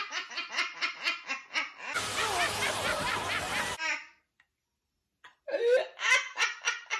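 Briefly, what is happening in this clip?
Women laughing hard in rapid, rhythmic bursts.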